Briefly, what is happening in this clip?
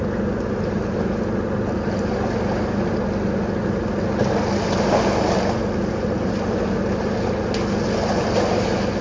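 African elephant wallowing in a muddy waterhole, with short sloshing splashes of water and mud several times.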